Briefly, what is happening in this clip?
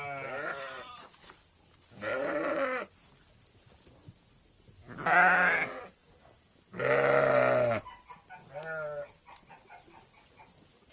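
A flock of sheep bleating.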